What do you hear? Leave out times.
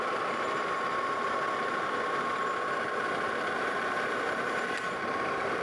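Metal lathe running with a steady mechanical hum and whine while a boring bar cuts the inside of a steel ring.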